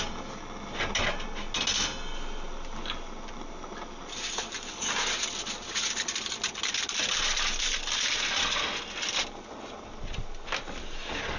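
Aluminium tin foil crinkling and being scrunched, among knocks and clatter of kitchen handling; the rustling is densest in the middle.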